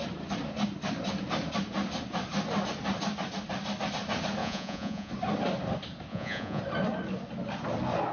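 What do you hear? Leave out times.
Henschel Monta narrow-gauge steam locomotive working with its train.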